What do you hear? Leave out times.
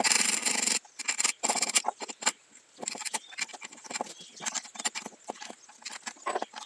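Metal clinks and rattles of a wrench working a nut on the threaded steel rod of a homemade wooden vise, mixed with wooden parts knocking and sliding.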